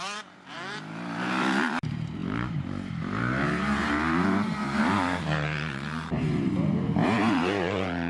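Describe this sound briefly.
Motocross bike engines revving hard through a corner, the pitch swinging up and down as the riders work the throttle and shift. There are several passes one after another, with sudden changes between them.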